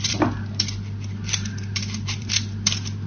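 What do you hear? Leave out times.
Metal multipurpose vegetable peeler scraping strips of hard rind off a pumpkin.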